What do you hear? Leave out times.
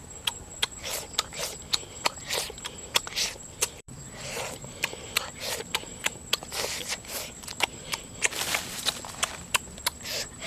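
Close-up chewing and lip-smacking on grilled pork rib.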